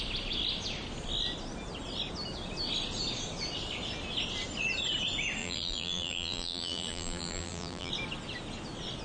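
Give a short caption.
A dense chorus of many small birds chirping and calling over one another.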